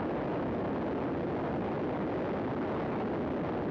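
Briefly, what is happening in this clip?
Yamaha R1 inline-four sport-bike engine running hard at high revs, heard onboard under heavy wind rush on the microphone.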